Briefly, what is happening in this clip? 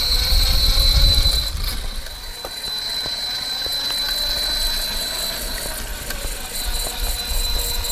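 CEN Reeper RC monster truck's brushless electric motor running on 6S LiPo power, a whine that rises in pitch with the throttle, over a steady low rumble from the tyres on pavement.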